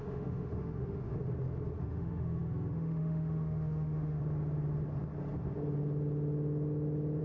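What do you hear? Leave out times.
Shelby GT500's supercharged V8 pulling at speed, heard from inside the cabin.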